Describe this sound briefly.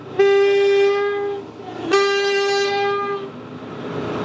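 Diesel locomotive horn sounding three single-tone blasts.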